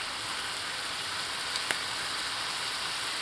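Chicken in a red-wine gravy sizzling steadily in a wok on high heat as the gravy thickens, with a light click a little over one and a half seconds in.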